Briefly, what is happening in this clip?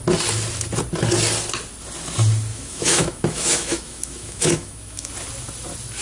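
Hands poking, kneading and stretching a thick green slime.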